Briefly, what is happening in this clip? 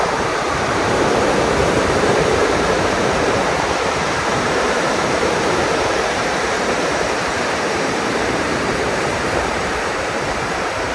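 Ocean surf washing in as a steady hiss that swells and fades. Near the two-thirds mark, wind buffets the microphone with a low rumble that stops abruptly.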